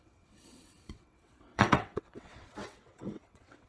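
A knife knocking and scraping on a plate while cutting into a soft cake. There is one sharp clink just under two seconds in, then a few lighter taps and scrapes.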